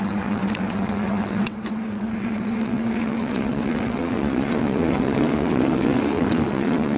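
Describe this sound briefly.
Wind and road noise from a moving bicycle.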